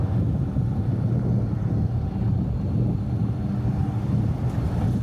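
Combine harvester's diesel engine running steadily with a constant low hum, with a single brief click just after the start.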